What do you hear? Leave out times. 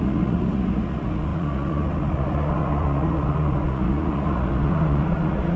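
Airbus A320's twin CFM56 jet engines at takeoff thrust during the takeoff roll: a steady rumble with a low hum that grows gradually louder.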